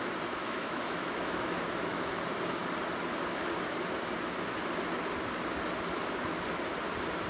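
Crickets chirping in an even rhythm, with one steady high trill, over a constant background hiss.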